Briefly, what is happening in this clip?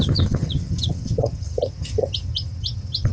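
Mother hen clucking in short, repeated clucks while her day-old chick peeps in many short, high, falling chirps.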